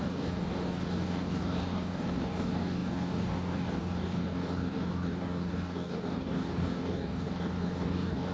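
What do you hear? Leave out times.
Robinson R22 helicopter's piston engine and rotors running steadily in flight, heard inside the cabin as a loud, even, low drone.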